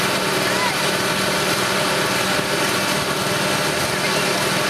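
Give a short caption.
Several gasoline lawn mower engines, walk-behind push mowers and riding mowers, running together in one steady drone.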